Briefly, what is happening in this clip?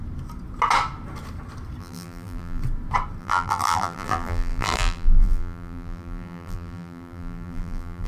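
Hands rummaging through a plastic bin of trading-card boxes and packs: scattered clicks, taps and crinkles of plastic and cardboard.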